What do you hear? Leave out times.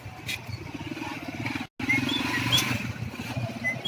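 A motorcycle engine idling steadily in the background, with a few light metallic clicks from hand tools and a few short high chirps.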